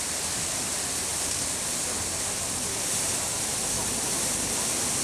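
Water rushing and splashing along the hull of a moving boat, a steady even wash, with the low steady hum of the boat's engine beneath.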